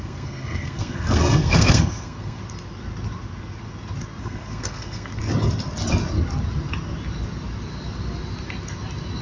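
Steady road and engine rumble of a moving vehicle, heard from inside the cabin. Two louder swells of noise come through, the stronger about one and a half seconds in and another about five and a half seconds in.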